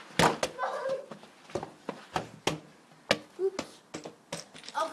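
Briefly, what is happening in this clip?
Irregular sharp knocks and thuds of a football being kicked and bouncing, about a dozen.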